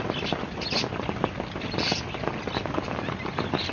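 Steady rain pattering, with many separate drops ticking, as water streams off a roof edge. Two brief louder hissy splashes come about one and two seconds in.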